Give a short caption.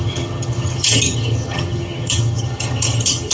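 Dry grass stalks knocking and clicking against a steel pot as they are laid inside as a steaming rack.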